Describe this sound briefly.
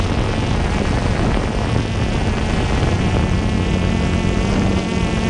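DJI Phantom quadcopter's motors and propellers buzzing steadily, the pitch wavering up and down as the throttle changes, with wind noise on the on-board microphone.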